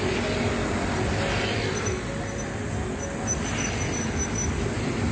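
Road traffic noise: a steady rush of cars on a nearby road, swelling as vehicles pass about one and a half and three and a half seconds in.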